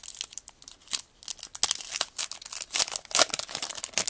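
Foil wrapper of a Prizm football trading-card pack being torn open and crinkled by hand: a run of irregular, sharp crackles, loudest about three seconds in.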